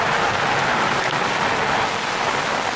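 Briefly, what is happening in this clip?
Steady hiss of subway platform ambience.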